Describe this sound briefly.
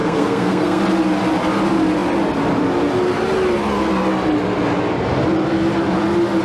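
A pack of 410 sprint cars racing, their 410-cubic-inch V8 engines running hard, the pitch of the pack rising and falling as the cars lap the track.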